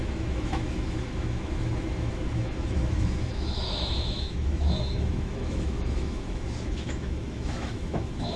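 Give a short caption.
Electric locomotive running along the track, heard from inside the driver's cab: a steady low rumble of wheels on rail with a steady hum over it, and a few faint clicks.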